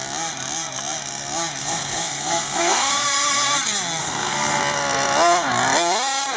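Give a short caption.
OBR 50.8cc twin-cylinder two-stroke engine of an HPI Baja 5T RC truck being driven hard, revving up and down over and over, its pitch rising and falling with each burst of throttle.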